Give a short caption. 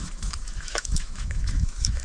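People eating a meal close to the microphone: chewing and biting.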